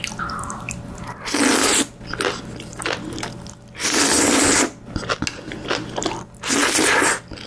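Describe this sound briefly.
Close-miked eating of Chapagetti jjajang ramyun: steady wet chewing with many small mouth clicks.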